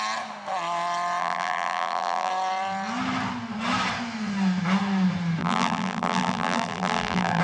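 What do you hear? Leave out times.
The four-cylinder engine of a Mk1 Volkswagen Golf slalom car pulls hard under full throttle.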